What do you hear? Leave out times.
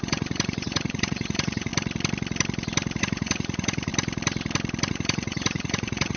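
1920s Jacobsen hit-and-miss engine running steadily, firing in a fast, even rhythm without gaps.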